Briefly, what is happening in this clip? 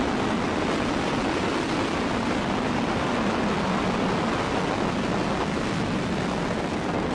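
Kitfox 3 floatplane's Rotax 670 two-stroke engine at full takeoff power.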